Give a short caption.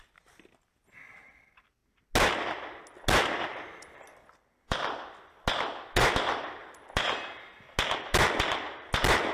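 About a dozen close-range pistol shots from a red-dot-sighted handgun, fired in quick pairs and singles.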